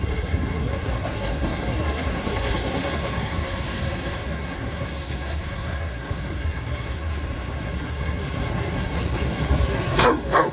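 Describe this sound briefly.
Double-stack intermodal freight cars rolling past at speed: a steady heavy rumble of wheels on rail with some clickety-clack.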